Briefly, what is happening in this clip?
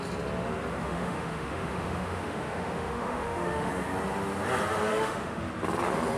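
Motorcycle and other road-vehicle engines passing at a level crossing.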